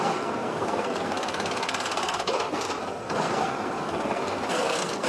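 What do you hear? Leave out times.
Car factory assembly-line noise: a steady mechanical clatter of clicks and ratcheting rattles.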